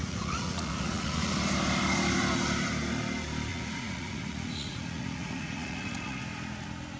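Distant engine hum of something passing by. It swells to a peak about two seconds in, then fades away.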